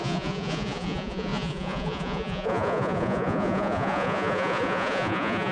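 F-16 fighter jet flying past: loud rushing engine noise that jumps in level about halfway through, with a whine that slowly falls in pitch.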